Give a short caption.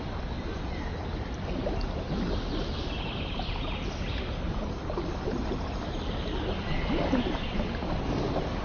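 Outdoor garden ambience: small birds chirping and trilling in several bouts over a steady background hiss.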